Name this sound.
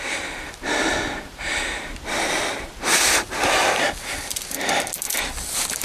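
breathing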